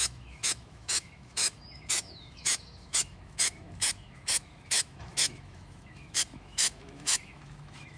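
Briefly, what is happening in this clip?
Rust-Oleum Stone textured spray-paint aerosol can.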